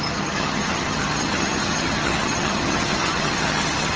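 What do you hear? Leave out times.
Loud, steady street traffic: cars, taxis and buses running by in a continuous rush of engines and tyres.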